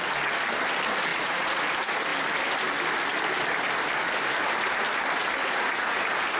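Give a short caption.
Audience applauding steadily, without a break.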